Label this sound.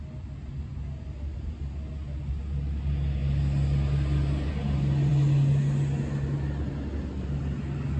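engine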